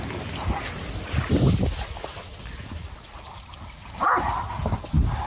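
Wind rumbling on the microphone, with one short dog bark about four seconds in.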